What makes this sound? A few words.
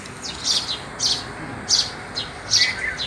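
bird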